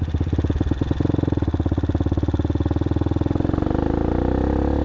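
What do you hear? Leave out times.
X-Pro Vader 125cc four-stroke single-cylinder motorcycle engine running under way.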